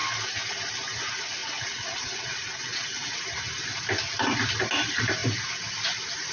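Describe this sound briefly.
Diced meat sizzling in a pot on the stove.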